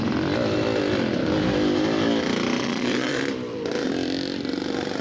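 Motorcycle engine running as the bike rides past close by, its pitch rising and falling.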